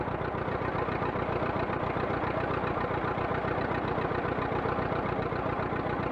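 Vintage tractor engine idling with a steady, even beat. It cuts off abruptly near the end.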